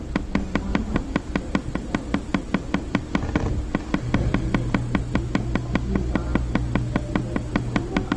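Computer keyboard being typed on: quick, faint key clicks about five or six a second, stopping shortly before the end, over a low steady hum.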